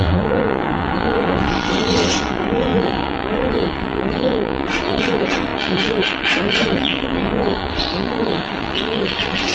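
Caged pigeons cooing: a low call that rises and falls, repeating about twice a second. A quick run of short, high chirps comes about five to seven seconds in.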